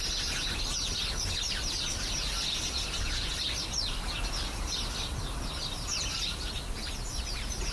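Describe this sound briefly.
Many small birds chirping and twittering together at once, unseen inside a dense bush, in a dense unbroken chorus of short high calls over a faint low background rumble.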